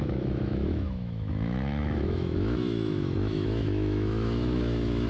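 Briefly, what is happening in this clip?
Kawasaki KLX140G dirt bike's single-cylinder four-stroke engine, revved up and down over and over as it works up a steep, muddy trail.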